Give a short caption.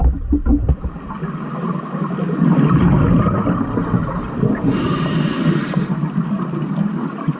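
Scuba regulator breathing heard underwater.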